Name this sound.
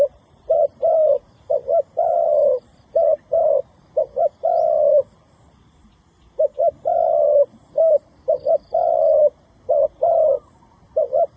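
dove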